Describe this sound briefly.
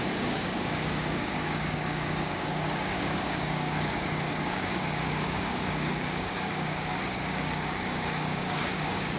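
Small engine on a hydraulic reverse-flow well drill running steadily, with muddy water and drill cuttings gushing out of the drill head and splashing onto the ground.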